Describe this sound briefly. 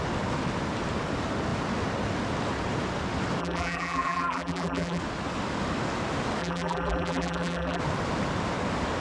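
Steady rushing of a river rapid's whitewater.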